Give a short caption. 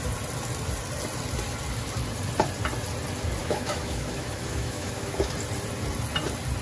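Garlic and onion sizzling in hot oil in a metal pot, stirred with a wooden spatula that scrapes and now and then taps the pot with short sharp clicks.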